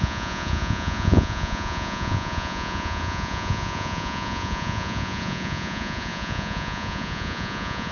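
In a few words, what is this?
truck engine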